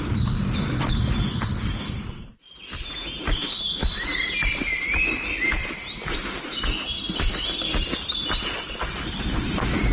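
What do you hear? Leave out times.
Songbirds singing and calling.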